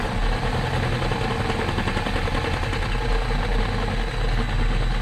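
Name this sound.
cordless drill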